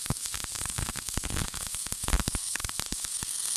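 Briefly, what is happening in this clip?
Stick-welding arc from an E6013 rod (2.6 mm, 110 amps) on thin square steel tube, crackling and sizzling steadily with dense spatter pops.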